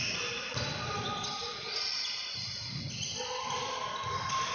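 Indoor basketball gym sounds: a basketball bouncing on the hardwood court now and then, short high squeaks like sneakers on the floor, and voices echoing in the hall.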